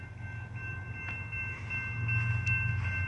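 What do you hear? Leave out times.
Diesel freight locomotive approaching with a steady low rumble, under the steady high tone of the grade-crossing warning bell.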